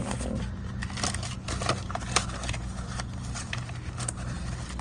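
Paper banknotes being handled: US dollar bills rustling and crackling in irregular crisp flicks as they are sorted, unfolded and flattened by hand, over a steady low hum.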